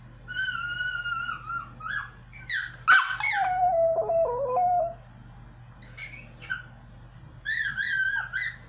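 Pomeranian howling in high, wavering calls, three bouts: a short one about half a second in, a longer, louder one from about two and a half seconds in that falls in pitch, and another near the end. A sharp click comes just before the loudest howl.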